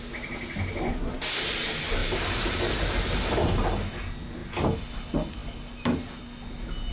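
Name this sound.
tram air brakes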